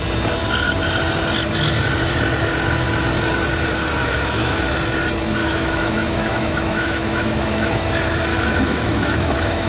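Scroll saw running steadily, its blade cutting through a sheet of acrylic, with an even machine hum that holds one pitch.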